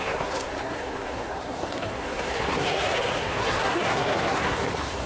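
Small sea waves breaking and washing up the beach, with one wave swelling louder and then falling away near the end.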